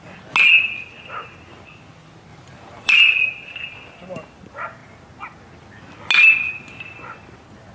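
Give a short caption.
Metal baseball bat striking pitched balls in batting practice.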